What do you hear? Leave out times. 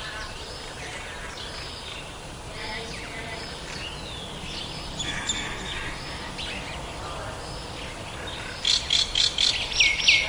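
Birds chirping in short calls over low background noise.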